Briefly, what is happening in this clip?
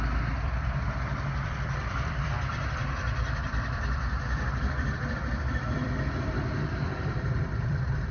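Classic American muscle cars, a Plymouth 'Cuda and Chevrolet Camaros, rolling slowly past one after another with their engines idling in a steady, deep exhaust note.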